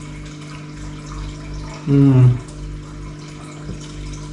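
A man's short hummed "mmm" about two seconds in as he tastes a raw chili, over a steady low hum. A faint tap of a knife on a wooden cutting board near the end.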